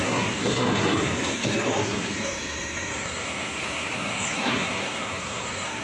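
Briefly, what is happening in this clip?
Heavy cargo trucks driving off a ferry's steel ramp: diesel engines running while the wheels roll over the steel ramp plates with clanking and rumbling.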